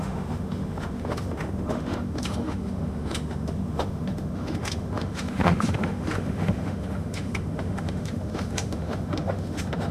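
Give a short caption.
Close-miked chewing and biting by two people eating beef caldereta with rice and stir-fried bok choy by hand.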